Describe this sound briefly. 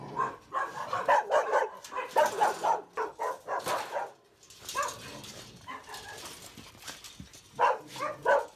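Several dogs barking in repeated, overlapping bursts.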